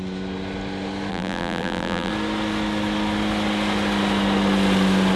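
Snobear tracked ice vehicle's engine running steadily as it drives up over the ice, getting louder as it approaches, then easing off and dropping slightly in pitch near the end as it slows.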